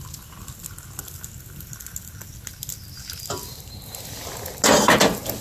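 Stainless steel kettle set back down on a camp stove's metal burner grate: a few sharp metal clanks a little past four and a half seconds in, after a quiet stretch with one small click.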